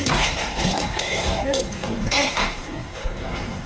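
A steel kitchen knife knocking and scraping against a metal serving tray while roast pork is cut: a loud knock just after the start, then several lighter clinks.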